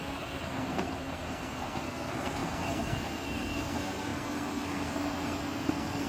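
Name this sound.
diesel engine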